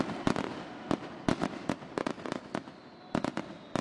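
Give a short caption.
Fireworks display: aerial shells bursting with sharp bangs and crackle, in rapid clusters.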